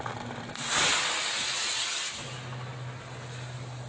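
Small rocket motor on an RC car firing: a loud rushing hiss starts about a second in and is strongest for about a second and a half, then carries on as a quieter hiss with a steady low hum.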